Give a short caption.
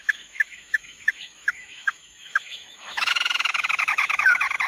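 Red-legged crake ('chim mắt đỏ') calling.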